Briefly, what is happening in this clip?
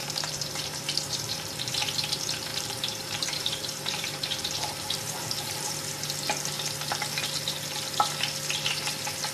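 Thinly sliced onion frying in hot oil in a large aluminium pot.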